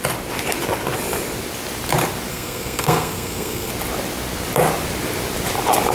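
Razor blade cutting the thread of a vinyl car seat cover's seam: several sharp, separate clicks a second or so apart as stitches snap.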